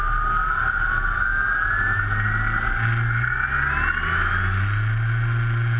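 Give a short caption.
Motor and propeller of a radio-controlled model plane in flight, heard from a camera mounted on its wing.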